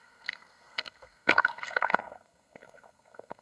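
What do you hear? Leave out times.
Water splashing and sloshing in irregular bursts.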